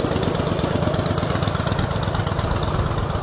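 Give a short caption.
Honda XR 250 Tornado's single-cylinder four-stroke engine idling steadily.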